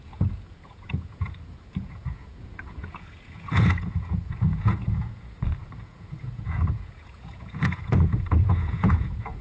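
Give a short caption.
Knocks and thumps on the deck and hull of a small fishing skiff as the angler shifts his footing while playing a fish on a bent fly rod.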